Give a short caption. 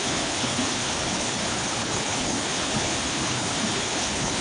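Rain-swollen mountain stream rushing over rock slabs and small cascades: a steady, loud rush of water.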